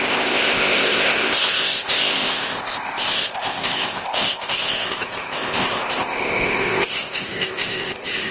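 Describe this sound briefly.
Wood lathe running with a steady hum while a turning tool cuts a soft, crumbly green pear-wood blank, a scraping of wood fibres in many short passes with brief breaks between them.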